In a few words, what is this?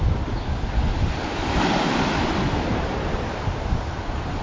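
ocean waves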